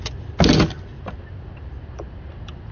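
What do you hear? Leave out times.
Scattered metallic clicks and clinks of pliers and hose clamps as rubber hoses are worked loose around a car's turbocharger.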